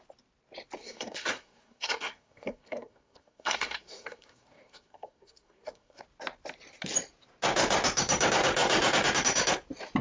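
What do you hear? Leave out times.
Clicks, clinks and light knocks of small metal parts being handled and fitted on a McCulloch 99 chainsaw's handlebar throttle control and cable.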